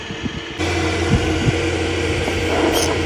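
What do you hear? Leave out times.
A steady electric motor hum, switched on and off.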